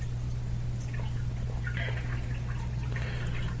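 A steady low hum, with a few faint, scattered handling sounds as an airsoft tightbore barrel with a rubber hop-up bucking is turned in the hands.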